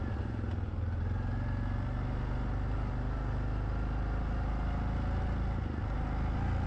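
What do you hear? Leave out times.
Kymco MXU 700 ATV's single-cylinder engine running as it is ridden, its pitch rising and falling with the throttle.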